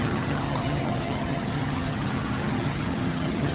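Engine running at a steady speed, a constant low droning hum that does not rise or fall.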